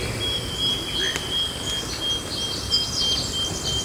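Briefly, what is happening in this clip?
Birds chirping and calling in many short, separate calls, over a thin, steady, high-pitched insect trill.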